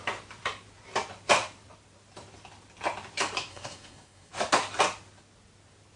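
Small clicks, taps and rustles of hands handling a small boxed ornament and its packaging, coming in clusters over about five seconds.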